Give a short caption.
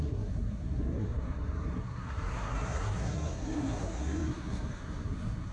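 E-flite Carbon-Z Cub SS radio-control plane's electric motor and propeller droning in flight, the pitch wavering as the plane turns and passes.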